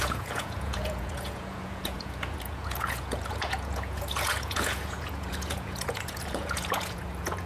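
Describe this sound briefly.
Siberian husky puppy lapping water from a plastic bucket and pawing at it, making irregular splashes, drips and sloshes of water.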